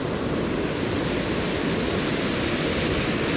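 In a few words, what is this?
ocean waves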